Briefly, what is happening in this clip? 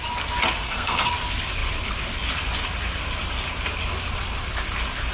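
American tapir pulling and chewing chickweed, a steady soft crackle and rustle of leaves.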